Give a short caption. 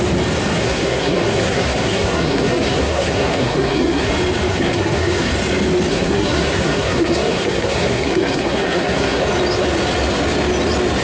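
Freight train of covered hopper cars rolling steadily past, steel wheels rumbling and clacking on the rails, with a steady humming tone under it.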